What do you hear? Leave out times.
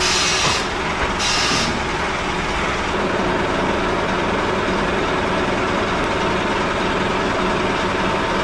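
A heavy truck's diesel engine running steadily.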